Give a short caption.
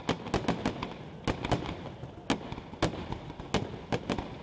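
Fireworks display seen close to the launch site: aerial shells firing and bursting in rapid, overlapping bangs, with no pause. The barrage thickens a few times.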